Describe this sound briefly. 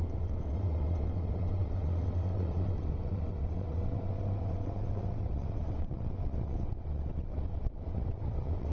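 Steady wind rush over the microphone on a moving 2006 Yamaha FJR1300, with the bike's inline-four engine running underneath, its pitch drifting gently up and down.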